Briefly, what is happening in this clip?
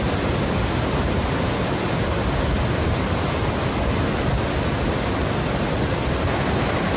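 A large waterfall cascading into a pool, a steady loud rush of water.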